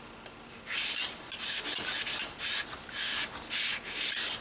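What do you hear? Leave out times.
An oiled shotgun swab brush on a cleaning rod scrubbing in and out of a Ramset nail gun's barrel tube.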